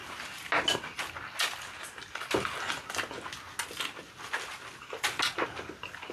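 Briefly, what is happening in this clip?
Eating sounds of a lettuce-wrap meal: chewing and mouth noises with spoons tapping and scraping against ceramic bowls and an earthenware pot, in scattered clicks and knocks.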